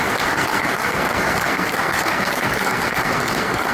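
Large audience applauding: many hands clapping at once in a dense, steady patter.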